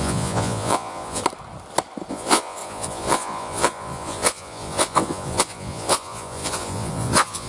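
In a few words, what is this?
batoning knife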